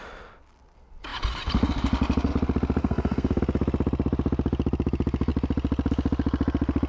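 Husqvarna 701 Supermoto's single-cylinder engine starting, catching about one and a half seconds in and settling into a loud, even tickover with a steady pulse. It runs through a Wings exhaust with no baffle and an open airbox, which the owner blames for the noise, with the silencer packing thought to be dead.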